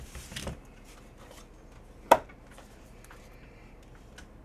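A trading card box being opened by hand: soft cardboard rustling and scraping at first, then one sharp tap about two seconds in, with faint handling of the cards after.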